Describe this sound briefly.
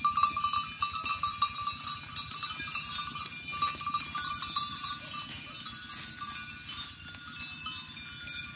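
Goats browsing in undergrowth.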